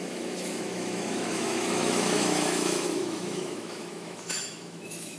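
A motor vehicle passing by: a low engine hum that swells to a peak about halfway through and then fades, with a light click near the end.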